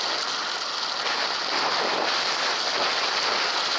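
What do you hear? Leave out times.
Mountain bike tyres rolling fast over a loose gravel track: a continuous crunching hiss scattered with small stone clicks.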